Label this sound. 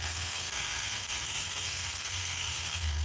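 ratchet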